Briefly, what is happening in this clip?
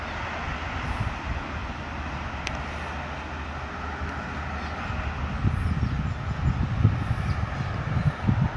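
A steady low mechanical hum with a few held low tones under a broad outdoor background hiss.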